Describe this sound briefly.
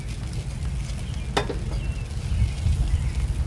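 Food sizzling on a Blackstone steel flat-top griddle over a steady low rumble.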